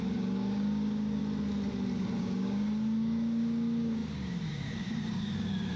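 Twin-turbo 427 V8 of a C5 Corvette drag car, held at raised revs from the throttle and then dropping back to idle about four seconds in. The engine has just been started after a head and turbo upgrade and runs well.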